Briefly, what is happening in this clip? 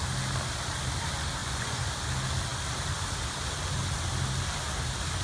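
Fountain water jets spraying and splashing: a steady, loud rushing hiss, with a low hum beneath it.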